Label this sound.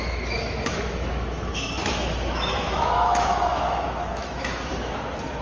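badminton racket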